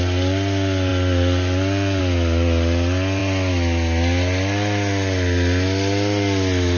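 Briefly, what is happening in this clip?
Chainsaw running under load, cutting lengthwise through a log to square it into a beam.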